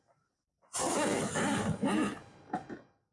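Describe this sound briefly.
Cardboard packaging being handled: two loud scraping, rustling bursts.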